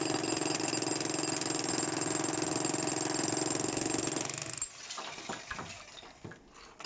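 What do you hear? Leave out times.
Corded Dongcheng electric demolition hammer running.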